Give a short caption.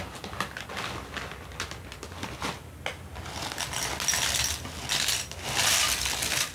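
Plastic snack packet crinkling as it is opened and handled, with many short crackles.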